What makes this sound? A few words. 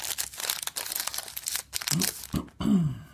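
foil wrapper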